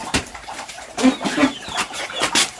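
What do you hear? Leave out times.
Chickens clucking, with scattered sharp knocks and clatter from firewood and a large metal cooking pot being handled.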